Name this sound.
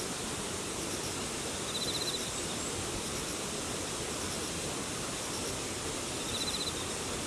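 cuckoo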